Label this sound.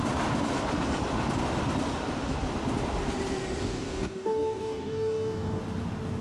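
train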